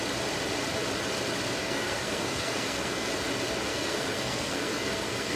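Microwave oven running: a steady, even hum with no change in level.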